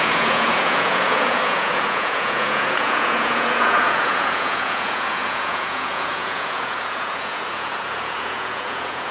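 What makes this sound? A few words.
road traffic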